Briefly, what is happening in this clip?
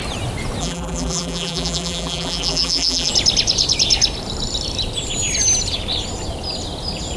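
Many birds singing and calling together: a dense mix of quick chirps and rapid trills, over a steady low background rumble. The songs grow louder in bunches a few times.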